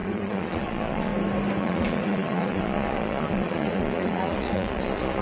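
Shop floor ambience: an indistinct murmur of other shoppers' voices over a steady low ventilation hum, with a brief high beep about four and a half seconds in.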